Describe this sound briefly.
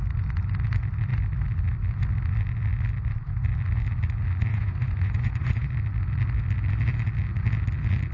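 Roller-ski wheels rolling over coarse asphalt: a loud, steady rumble with a hiss above it, heard right at the wheels.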